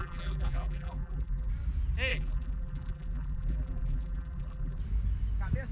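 Players' distant shouts: one call about two seconds in and several more near the end, over a steady low rumble of wind on the microphone.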